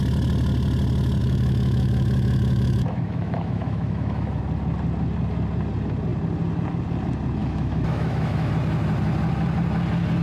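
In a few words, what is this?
truck engine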